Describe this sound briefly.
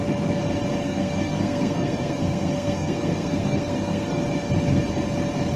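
A train running along the track, heard from inside the driver's cab.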